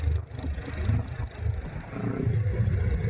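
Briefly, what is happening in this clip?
Small motorcycle engines running along, mixed with an irregular, gusting rumble of wind on the microphone.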